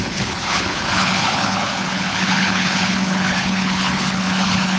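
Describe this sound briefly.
A John Deere tractor with a silage trailer running past, fairly quiet.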